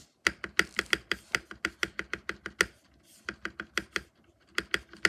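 Mechanical keyboard spacebar being tapped rapidly, a quick run of sharp clacks at about six a second that breaks off briefly twice.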